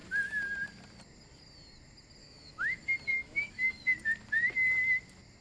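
A person whistling a short tune in two phrases, the notes sliding up into pitch at the start of each phrase, with a pause of a second or two between them.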